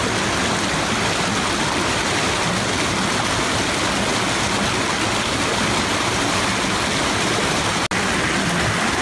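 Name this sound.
stream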